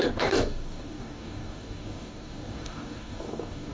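Three or four short, sharp clicks and taps in the first second as the eyeshadow palette is handled and a fingertip dabs into a pressed shade, then quiet room tone.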